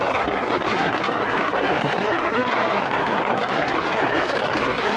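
Wind rushing and crackling over a chest-mounted camera microphone while riding a scooter: a steady hiss dense with fine crackles, the engine hardly standing out.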